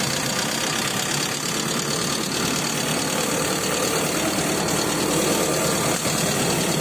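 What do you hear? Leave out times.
Eicher tractor's diesel engine running steadily, heard close up.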